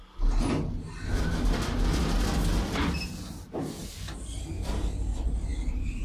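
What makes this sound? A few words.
elevator door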